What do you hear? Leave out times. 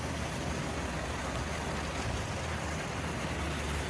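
Diesel engine of a Kubota rice combine harvester running steadily under load while it cuts the crop, a deep continuous drone.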